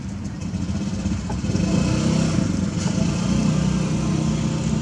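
A motor engine running steadily nearby, growing louder about two seconds in.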